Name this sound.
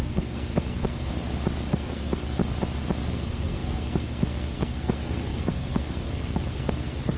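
tape noise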